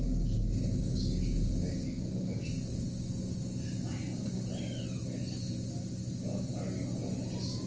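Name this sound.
room tone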